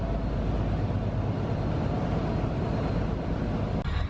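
Steady, loud low rumble of a vehicle's engine and running noise, heard from on board while travelling.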